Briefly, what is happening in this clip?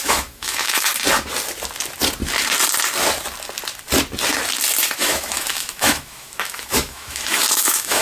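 Crunchy green slime being stretched, folded and squeezed by hand, giving off irregular crackles, crunches and sizzles.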